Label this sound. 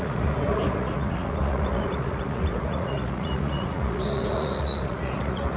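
outdoor ambience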